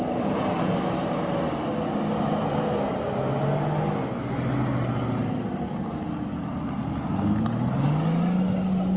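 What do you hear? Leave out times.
Engines of off-road 4x4s working hard through deep mud.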